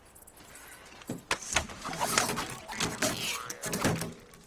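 An RV's outside utility compartment hatch being opened and handled, a series of clunks and knocks over a few seconds, the loudest about four seconds in.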